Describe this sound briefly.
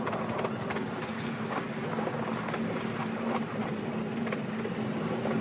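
Passenger train running at speed, heard from inside the carriage: a steady rumble with constant rattling and clattering and a low steady hum underneath.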